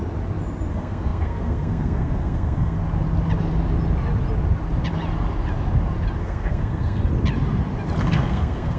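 Waterbirds calling: several short, sharp calls in the second half, over a steady low rumble with a faint low hum in the middle.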